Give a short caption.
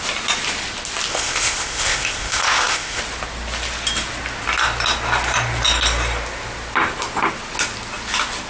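Plastic packaging and tape being pulled off small parts by hand, crinkling and snapping in irregular bursts, with occasional light clinks of small metal parts.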